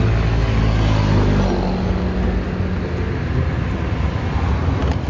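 Road traffic: a motor vehicle's engine running close by, a steady low hum whose pitch shifts slightly a second or two in, as if the vehicle is passing.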